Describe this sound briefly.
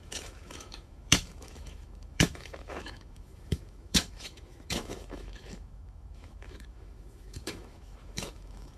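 Hand-work noise from knocking potted Treviso chicory seedlings out of their pots and planting them.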